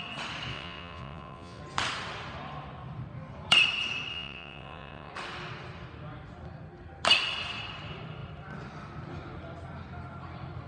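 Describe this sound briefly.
Metal baseball bat hitting baseballs.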